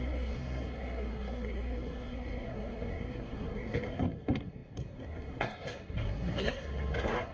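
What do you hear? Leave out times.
Toyota forklift's engine running and revving up and down repeatedly as it drives and works.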